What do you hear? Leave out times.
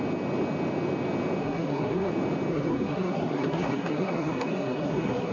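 Steady cabin drone of an ATR 72 turboprop in cruise, heard from a seat beside the propeller: an even low rumble with a constant thin high whine over it.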